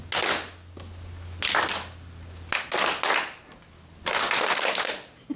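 A group of people clapping on cue in short, slightly ragged bursts of one or two claps, with a longer run of scattered claps near the end.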